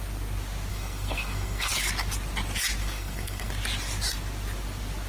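Paper pages of a CD booklet being turned by hand: a few short rustles and flips, the sharpest about two and a half seconds in, with small paper ticks after.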